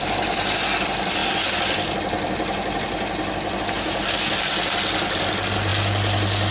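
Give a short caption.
Wilesco D45 toy steam engine running steadily, with a fast, even mechanical beat and a low hum.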